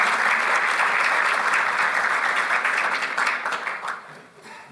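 Audience applauding: dense clapping that dies away about four seconds in, leaving a few last claps near the end.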